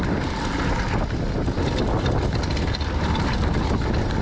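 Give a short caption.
Wind rushing over the action-camera microphone while a Scott Gambler downhill mountain bike's tyres roll fast over loose gravel and dirt, with steady rumbling and the bike rattling over bumps.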